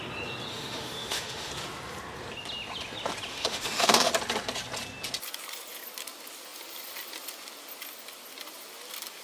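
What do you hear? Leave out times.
Scattered clicks and rustling as a coil of black polyethylene pipe is handled and fed into a trench.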